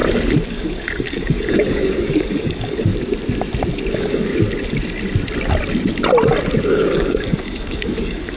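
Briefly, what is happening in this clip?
Water lapping and sloshing.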